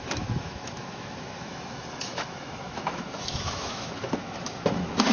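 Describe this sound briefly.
Irregular plastic clicks, knocks and rattles as an Epson L565 printer's casing is pried and opened and its top unit handled.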